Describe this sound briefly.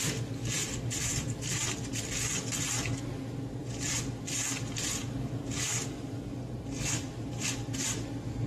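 Tint brush stroking bleach onto a section of hair laid over aluminium foil.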